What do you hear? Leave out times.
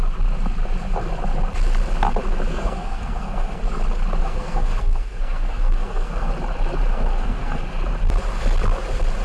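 Wind buffeting the microphone on a small sailing catamaran under way, with water rushing past the hulls and spray splashing over the deck.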